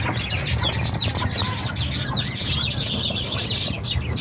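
Country chicken chicks peeping: many short, high, falling peeps overlapping in a continuous chorus.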